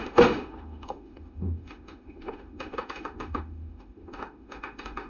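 Two sharp plastic clicks about half a second apart near the start, then faint scattered ticks, from a computer monitor's power button being pressed repeatedly. The monitor is dead and does not turn on.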